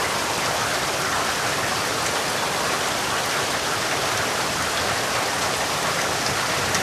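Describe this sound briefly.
Heavy rain falling steadily as an even hiss.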